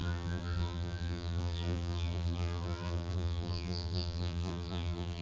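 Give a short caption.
Birds chirping: many short, quick downward chirps repeating throughout, over a faint low rumble.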